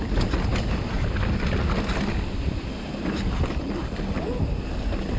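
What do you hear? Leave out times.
Mountain bike rolling fast down a wet dirt trail: a steady rush of wind on the microphone over tyre rumble.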